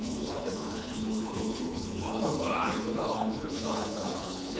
Wuppertal-Elberfeld, Deutschland - Kaiserwagen
Gaststätte Kaiserwagen, Alte Freiheit 24a, 42103 Wuppertal
Wuppertal, Germany